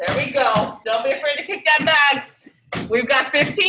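A woman speaking in short phrases with brief pauses.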